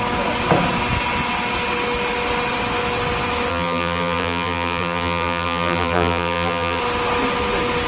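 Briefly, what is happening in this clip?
Wheelbarrow tray edge-curling machine running.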